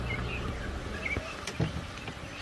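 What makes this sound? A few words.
animal calls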